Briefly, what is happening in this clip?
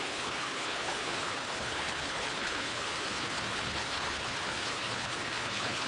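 Frateschi HO-scale model freight trains rolling along the track, a steady rushing hiss of small metal wheels on rails.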